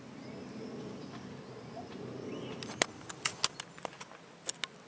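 Steady distant hum of an aircraft flying overhead, followed about three seconds in by a sharp click and a quick run of clicks and knocks from the camera being handled.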